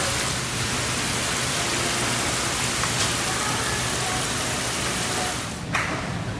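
Water spraying from rows of pipes and splashing into live-seafood tanks, a steady rain-like hiss over a low hum. The hiss cuts off suddenly about five and a half seconds in, leaving the hum.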